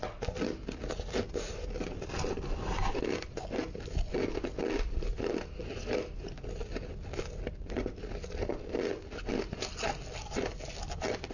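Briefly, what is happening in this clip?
Crushed ice being chewed close to the microphone: a dense, rapid run of crisp crunches.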